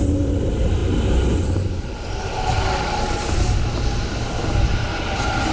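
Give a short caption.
Electric trains running on the tracks.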